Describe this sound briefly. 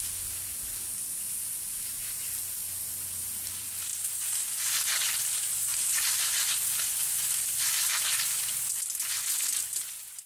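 Irrigation zone running with MP rotator multi-stream rotary nozzles: a steady hiss of water streams spraying over lawn and plants, louder and more crackly in spells.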